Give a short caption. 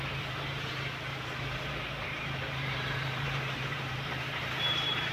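Mahindra Thar's engine running steadily, heard from inside the cabin as an even low hum.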